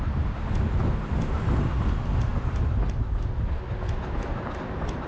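A runner's footsteps on pavement, about three strides a second, over a steady low rumble of wind on the microphone and road traffic.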